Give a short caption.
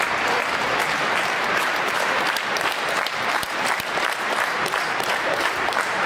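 Stadium crowd clapping steadily, a dense patter of many hands with sharper single claps standing out.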